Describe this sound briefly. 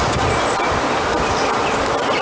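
Outdoor ambience dominated by a steady, high-pitched insect drone.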